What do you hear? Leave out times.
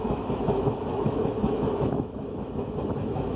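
Passenger train carriage running along the track, heard at an open barred window: a steady rumbling clatter of wheels and coach.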